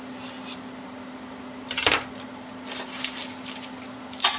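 Kitchen utensils knocking: two sharp knocks, about two seconds in and near the end, with fainter clicks between, over a steady low hum.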